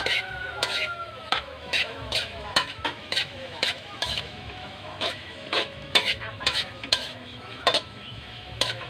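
Chopped vegetables being stir-fried in an aluminium wok: a spatula scrapes and clanks against the pan in quick, irregular strokes, about two a second, over a steady sizzle of frying.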